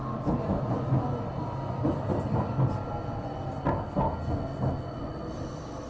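Tram running along its rails, heard from inside the car: a steady low rumble of the wheels with scattered knocks and faint thin whining tones.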